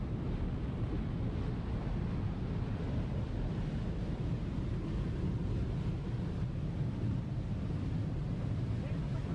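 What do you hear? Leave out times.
Loud, steady rush of water from a waterfall and the fast river below it.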